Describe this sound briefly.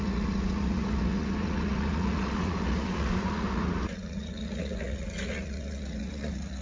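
A vehicle engine idling steadily.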